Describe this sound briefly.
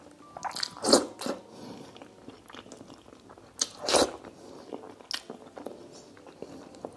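Close-miked chewing and wet mouth sounds of a person eating rice and braised pork by hand. The chewing runs on steadily.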